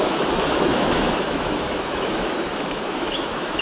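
Insects, crickets among them, trilling steadily over an even rustling hiss, with a few short high chirps in the second half.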